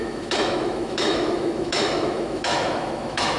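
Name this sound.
hammer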